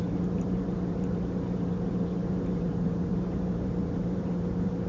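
Steady low mechanical hum of a shop's background, with one constant low tone and a few faint ticks near the start.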